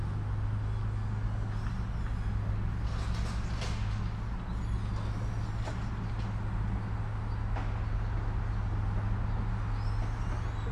Lok n Store Building plot, The river Kennet, Reading Berkshire, UK - Construction sounds of 119 riverside flats being built
This is another recording of the building work going on across the river from me, completion is due to be Autumn 2019, I will have been driven insane by then...Sony M10 Boundary Array.
9 August 2018